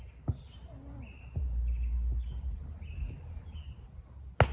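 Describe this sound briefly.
Volleyball being hit by players' hands in a rally.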